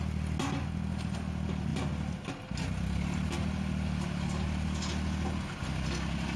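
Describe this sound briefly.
John Deere 1020's three-cylinder diesel engine running steadily under load while the tractor works a rear scraper blade through dirt.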